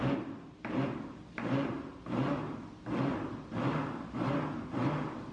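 Countertop blender pulsed in short bursts, about eight in a row, each spinning up sharply and dying away, to mix gelatin with cream in a full jar without it overflowing.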